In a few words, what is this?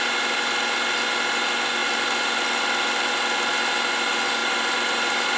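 milling machine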